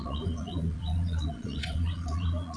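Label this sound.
bird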